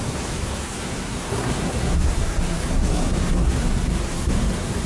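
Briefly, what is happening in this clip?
Thunderstorm: steady rain with two rolls of thunder.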